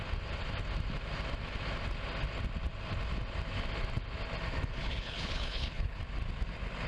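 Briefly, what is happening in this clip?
Diesel engine of a sprayer truck idling steadily, with wind rumbling on the microphone.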